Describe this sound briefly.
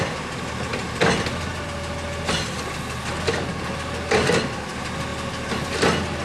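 Front-loader garbage truck running, its engine and hydraulics giving a steady wavering whine.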